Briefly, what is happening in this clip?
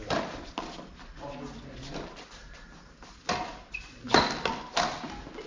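Badminton rackets striking a shuttlecock in a doubles rally.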